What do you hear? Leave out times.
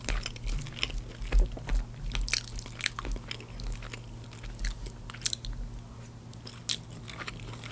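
Close-miked chewing of General Tso's chicken with rice and stir-fried vegetables.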